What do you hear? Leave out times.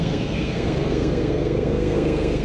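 Go-kart engine heard from on board, running hard and rising and falling in pitch as it accelerates and eases off through the corners.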